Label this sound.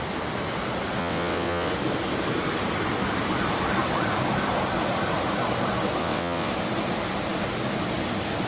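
waterfall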